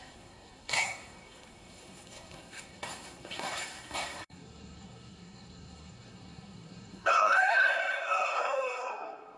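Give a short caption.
Metal hand tools clinking and clacking as they are taken from a basket and set down one by one on a plastic tarp.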